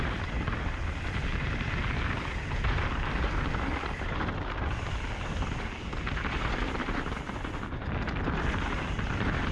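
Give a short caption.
Canyon Strive enduro mountain bike descending a dirt and rocky trail at speed: a steady rush of wind on the microphone over tyre roar and the rattle of the bike.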